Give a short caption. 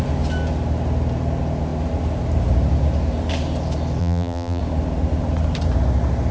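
Jeep Wrangler engine running at low revs while rock crawling over a ledge, rising in several short bursts of throttle, with a couple of sharp knocks as the rig works over the rock.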